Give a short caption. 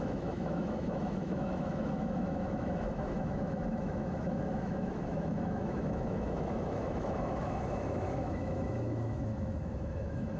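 Motorcycle engine running steadily at an even cruising speed, heard close up from the bike itself as it rides along a dirt track, with no revving or gear changes.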